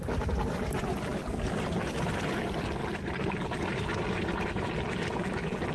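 A steady rushing noise that starts abruptly just after the beginning and holds even throughout.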